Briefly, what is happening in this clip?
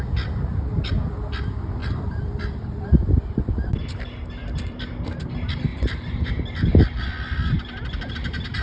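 Guinea fowl calling: a rapid, evenly repeated chatter of harsh calls, over a low rumble of wind on the microphone.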